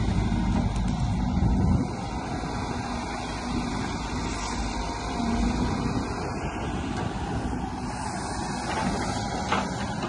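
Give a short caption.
Tracked hydraulic excavator's diesel engine running steadily as its bucket digs into gravel.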